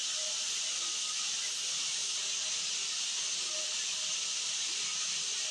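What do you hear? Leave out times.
Hydraulic idiyappam press running.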